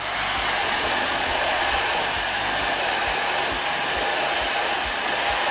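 Slopehill 1800 W ionic hair dryer, with an 18-blade fan on a permanent-magnet motor, switched on. It comes up to speed in a fraction of a second, then blows steadily as an even rush of air with a faint whine.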